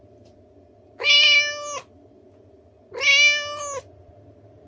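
Kitten meowing twice, each meow a steady pitched call just under a second long, about two seconds apart.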